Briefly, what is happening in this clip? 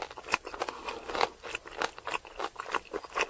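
Close-miked eating: crunchy bites and wet chewing of crispy fried chicken, a dense run of sharp crackles and clicks.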